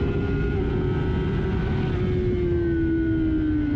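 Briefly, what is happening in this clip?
Honda CBR1000RR Fireblade's inline-four engine at high revs on a racetrack.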